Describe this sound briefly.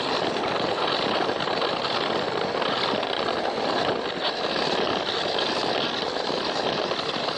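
Battery-powered Plarail toy train running along blue plastic track, heard from on board: a steady motor and gear whir with frequent irregular clicks and rattles from the wheels and track.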